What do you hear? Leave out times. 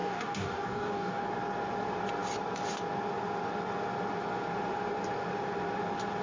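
Rework station's hot-air heater and blower running steadily with a constant whine, heating the board through its profile to melt the solder. Short clicks come now and then over it.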